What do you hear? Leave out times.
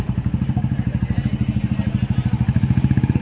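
A motorcycle engine running with a fast, even beat.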